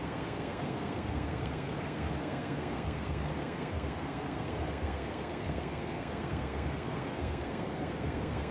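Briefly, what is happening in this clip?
Heavy rain pouring down, a loud, steady hiss of water.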